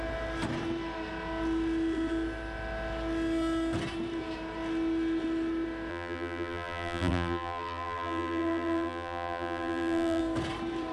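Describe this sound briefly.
Concrete boom pump running under load.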